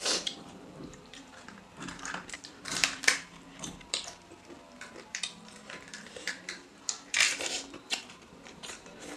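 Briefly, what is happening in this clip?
Close-miked mukbang eating sounds: noodles being slurped and chewed, with wooden chopsticks knocking against a glass bowl.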